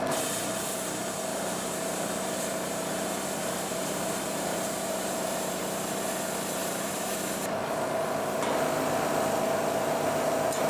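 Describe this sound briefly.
Hand-held plasma cutter cutting a curved strip out of sheet steel, the arc hissing steadily over a constant machine hum.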